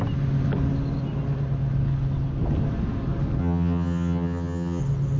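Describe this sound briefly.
Jon boat's trolling motor humming steadily as the boat is moved to a new angle on the dock.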